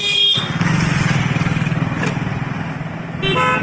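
A motor vehicle engine running close by with a fast, even pulse, and short horn toots just after the start and again near the end.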